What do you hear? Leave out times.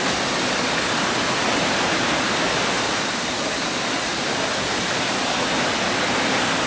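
Steady rush of river white water pouring over a weir or falls.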